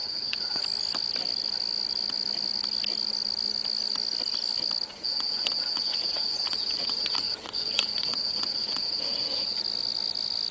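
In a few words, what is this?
insects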